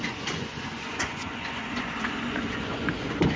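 Steady outdoor background noise with wind on the microphone, with a faint low hum and a few light ticks. Just before the end comes one sharp click as the pickup truck's door latch is pulled open.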